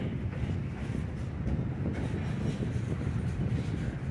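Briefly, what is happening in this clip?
Double-stack intermodal train rolling past: a steady low rumble of the container well cars' wheels on the rails.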